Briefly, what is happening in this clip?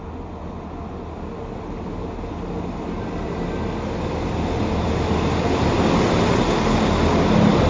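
České dráhy regional multiple-unit train pulling into a station platform.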